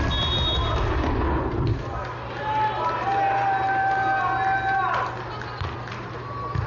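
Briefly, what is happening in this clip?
Volleyball serve.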